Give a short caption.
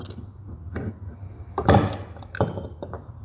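Screwdriver prying at the housing plate of a Ford scroll A/C compressor.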